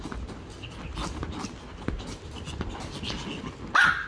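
A Pomeranian pawing at a leather couch cushion, with light scratching and clicking, then one sharp, loud bark right at the end.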